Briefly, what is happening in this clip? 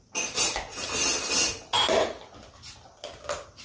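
Dogs gnawing on chew sticks: scattered clicks and crunches of teeth on the sticks.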